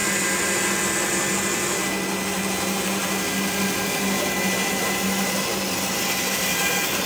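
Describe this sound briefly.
Bandsaw running and cutting through a thick live-edge hardwood board, with a dust collector running alongside.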